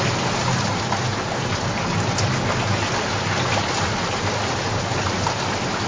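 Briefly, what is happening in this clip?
Steady, heavy rain falling, an even hiss of countless drops.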